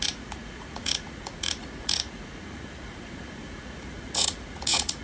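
Computer mouse clicking while a document is scrolled through on a computer: four sharp clicks about half a second apart, a pause, then a few more near the end, over near silence.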